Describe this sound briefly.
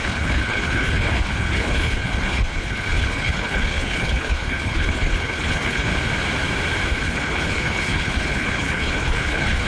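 Small waves breaking and washing up over wet sand in the shallows, with gusts of wind buffeting the microphone.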